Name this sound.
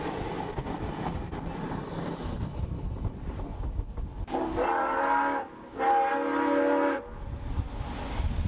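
steam locomotive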